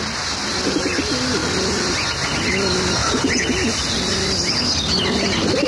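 Recorded birds calling, low repeated wavering calls with higher chirps over them, played back from a cassette tape. The sound cuts in suddenly out of faint tape hiss.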